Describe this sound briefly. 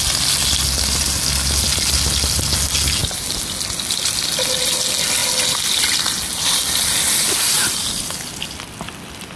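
Wagyu sirloin steak sizzling in hot oil in a cast iron skillet.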